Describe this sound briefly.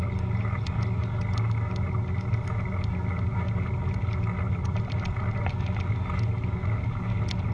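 Steady low rumble of wind and road noise picked up by a GoPro Hero 4 Silver on a moving bicycle, with scattered faint clicks and rattles.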